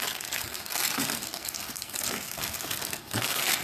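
Clear plastic wrapper crinkling and rustling as a coiled telephone handset cord is worked out of it by hand, with a sharper crackle about three seconds in.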